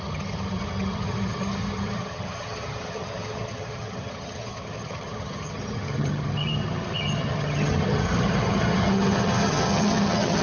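John Deere Gator utility vehicle's engine running as it drives up the road, growing steadily louder. It passes close by near the end with a rising rush of noise.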